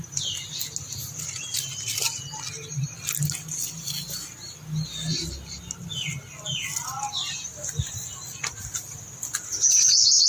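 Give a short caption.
Small birds chirping outdoors in short, quick falling notes.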